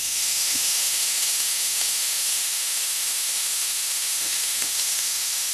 Sound effects > Objects / House appliances
Hot pan sizzle
Stereo recording of food hitting hot pan
food, sizzle, frying